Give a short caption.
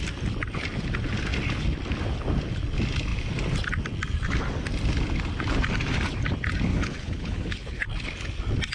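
Wind buffeting a handlebar-mounted GoPro's microphone as a mountain bike is ridden fast down a dirt trail, its Maxxis DHF tyres rolling over the dirt and the bike clattering over bumps, with many sharp knocks.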